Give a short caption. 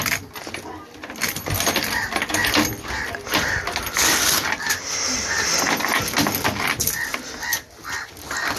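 A dog's metal chain rattling and clinking in irregular bursts as the chained puppy moves about, with scattered knocks.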